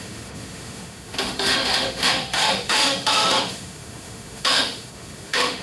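A caliper's edge scratched against the mower deck's steel wheel bracket to scribe marks: a run of quick rasping strokes starting about a second in, then two more short strokes near the end.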